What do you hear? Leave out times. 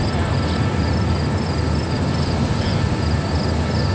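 Insects chirping in a regular, repeating high-pitched rhythm over a low, steady rumble.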